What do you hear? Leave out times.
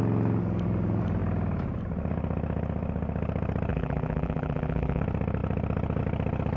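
Harley-Davidson Fat Boy S's Screamin' Eagle Twin Cam 110 V-twin through a Kesstech valved exhaust, running steadily at low revs.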